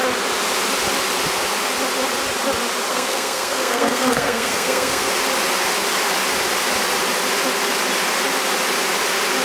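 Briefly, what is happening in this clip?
A honeybee swarm out of its hive, clustered on a tree branch with many bees in the air: a loud, steady, dense hum of bees.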